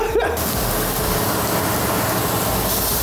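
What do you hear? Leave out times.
A man's laughing voice.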